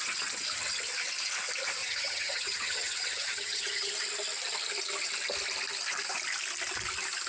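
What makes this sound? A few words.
running water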